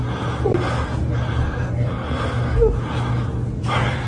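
A person breathing hard and fast close to the microphone, in short, frightened breaths coming about every half second, over a faint steady low hum.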